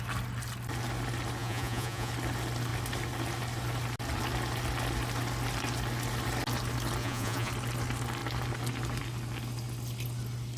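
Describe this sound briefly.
Kimchi and pork sizzling in a stainless steel pan as they are stirred.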